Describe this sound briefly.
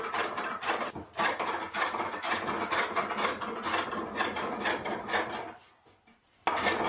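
Metal bench plane shaving wood, stroke after stroke in a steady rasping run.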